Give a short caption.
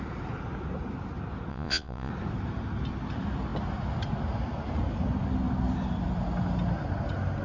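Cargo van driving on the highway: a steady rumble of engine and tyres on the road.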